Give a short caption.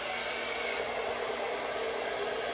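Handheld hair dryer blowing steadily, pushing wet acrylic paint outward in a Dutch pour.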